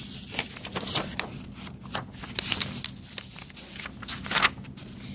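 A sheet of printer paper rustling and crinkling as it is handled close to a phone's microphone: a string of short, irregular crackles.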